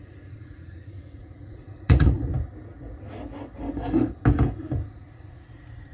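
A frying pan knocking and scraping on a gas stove's metal grate as it is set down: a sharp knock about a third of the way in, a run of smaller clatters, then a second sharp knock about two-thirds in.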